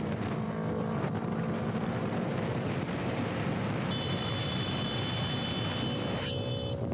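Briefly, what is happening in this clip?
Motorcycle ridden at highway speed with heavy wind rushing over the microphone, mixed with engine and traffic noise.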